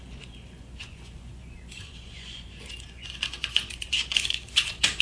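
Scissors cutting through Camco non-slip grip tape, a gritty tape that cuts just like sandpaper: a quick run of short cutting strokes between about two and a half and four and a half seconds in, after a quieter stretch.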